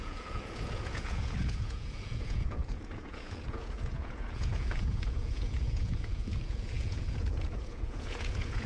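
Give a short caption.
Wind rushing over the camera microphone of a mountain biker riding fast down a trail.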